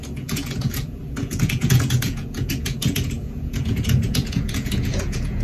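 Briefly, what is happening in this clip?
Typing on a computer keyboard: irregular runs of key clicks over a low steady hum.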